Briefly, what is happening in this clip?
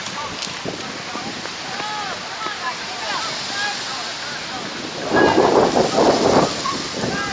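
Outdoor ambience on open water.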